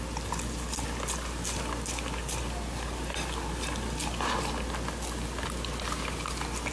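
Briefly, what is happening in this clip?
A Bedlington terrier biting and chewing a soft dog cake close to the microphone: irregular wet clicks and crunches of its mouth and teeth, with a few sharper snaps.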